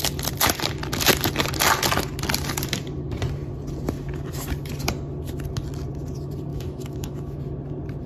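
Foil booster pack of One Piece Card Game cards crinkling and tearing open, with sharp crackles, for about three seconds. Then only faint rustles and small clicks as the cards are handled.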